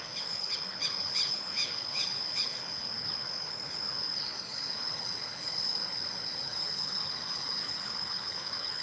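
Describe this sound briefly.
Insects keep up a steady high-pitched trill.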